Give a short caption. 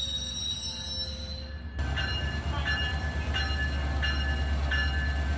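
Metrolink commuter train running into the station with its bilevel cab car leading: a rumble that builds as it approaches.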